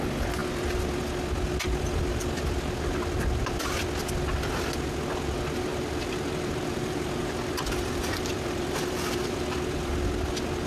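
A few short, sharp clicks and taps of hand work on the grille's screws and clips, over a steady low background hum.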